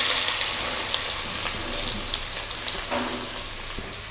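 Chopped onion dropped into hot oil in a kadai, sizzling loudly at first and dying down gradually, with a few faint crackles.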